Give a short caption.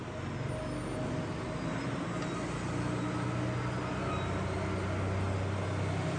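JR East E493 series electric traction unit starting away from the platform while hauling a locomotive, its low motor hum shifting in pitch in steps and growing louder as it draws alongside.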